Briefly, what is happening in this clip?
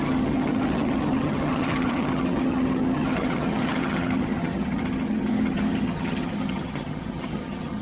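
Dennis Dart SLF bus's cooling fan whining steadily over the engine and road noise, heard from inside the saloon.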